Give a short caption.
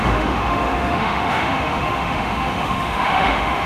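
An 81-722 'Yubileyny' metro train rolling into the station and slowing, with a steady electric whine of several tones over wheel rumble. A few faint wheel clicks come over rail joints.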